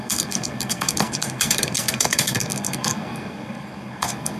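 Typing on a computer keyboard: a quick run of key clicks for about three seconds, then one more click about a second later.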